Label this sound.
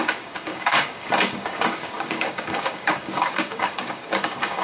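electric screwdriver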